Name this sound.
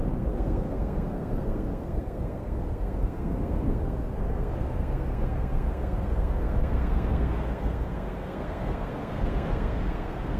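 rumble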